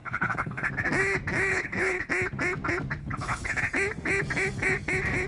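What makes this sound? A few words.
duck call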